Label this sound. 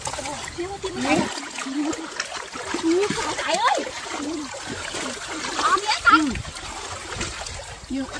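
water splashing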